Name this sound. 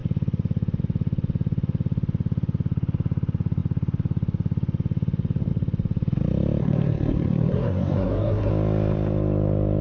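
motorcycle engine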